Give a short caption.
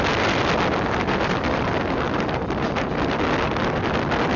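Heavy wind buffeting the microphone held out of a moving train's carriage window, a loud, steady rush over the running rumble of the train.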